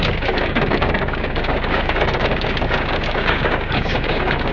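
Steady heavy rain, with a dense patter of individual drop impacts over a continuous hiss.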